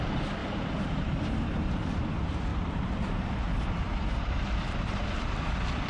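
Steady rumble of road traffic, with a short sharp sound about five and a half seconds in.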